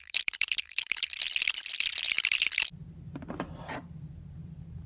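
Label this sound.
LEGO bricks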